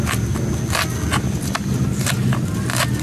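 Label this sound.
knife chopping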